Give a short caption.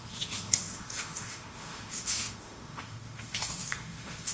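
Macaques moving over dry leaf litter and grit: scattered short crackles and crunches.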